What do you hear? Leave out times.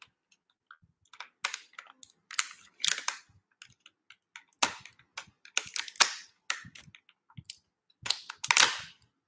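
Plastic toy packaging being handled and pulled open, a dense run of irregular crinkles, crackles and sharp clicks.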